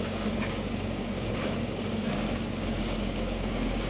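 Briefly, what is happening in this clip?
Backhoe engine running steadily at a constant speed.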